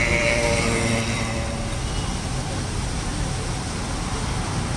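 Steady roadside traffic rumble and street noise, with chilli fritters (mirchi bajji) sizzling in a kadai of hot oil during the first couple of seconds.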